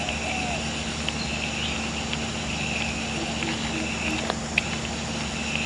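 Swamp ambience of insects chirping in pulses that come and go, over a steady low hum, with one sharp click about four and a half seconds in.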